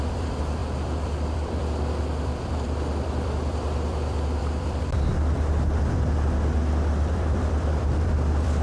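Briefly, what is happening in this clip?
Steady low rumble of an inland tanker barge moving slowly into a lock chamber.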